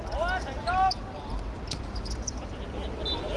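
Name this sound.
football match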